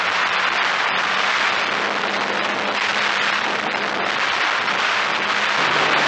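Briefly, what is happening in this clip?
Electric RC model airplane's motor and propeller running in flight, heard from a camera on the wing, under heavy rushing airflow noise. The propeller hum shifts up and down in pitch several times as the throttle changes.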